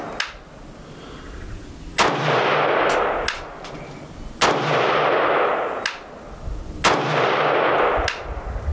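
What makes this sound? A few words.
rifle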